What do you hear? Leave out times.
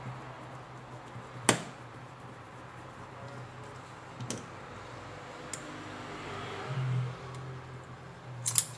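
Small clicks and taps of a thin metal pick, a screwdriver and the tablet's plastic and metal parts being handled on a silicone repair mat.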